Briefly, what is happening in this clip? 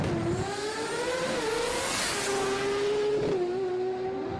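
Mazda 20B triple-rotor rotary engine revving hard, its pitch rising and falling again and again with the throttle, with tyres squealing in a drift.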